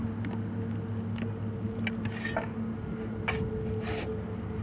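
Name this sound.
shovel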